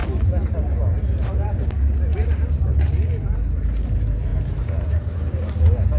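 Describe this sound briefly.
People talking in the background, several voices in conversation, over a steady low rumble.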